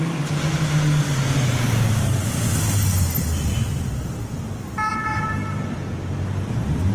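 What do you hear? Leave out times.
Police motorcycles riding past in city traffic on an emergency response, their engines rising and falling in pitch as they accelerate, with a siren.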